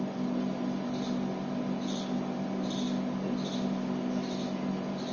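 A steady machine hum with short, faint, high chirps repeating about once a second.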